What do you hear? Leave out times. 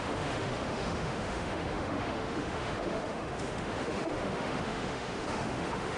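Ocean surf: small waves breaking and washing up a flat sandy beach, a continuous rushing wash with no pauses.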